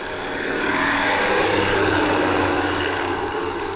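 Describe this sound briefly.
Radio-controlled model airplane's small piston engine and propeller flying a low pass overhead.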